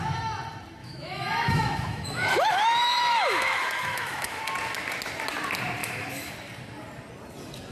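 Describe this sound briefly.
Volleyball match in a reverberant school gym: spectators and players calling out.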